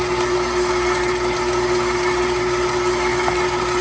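KitchenAid Professional stand mixer running steadily with a constant hum, its beater turning through cookie dough while flour is added.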